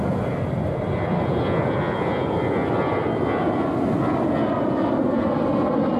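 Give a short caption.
Ocean surf breaking steadily on the beach, swelling and easing.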